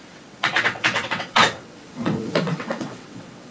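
Typing on a Commodore Amiga 500 keyboard: irregular keystroke clicks in short runs, the loudest a single sharp keypress just under one and a half seconds in.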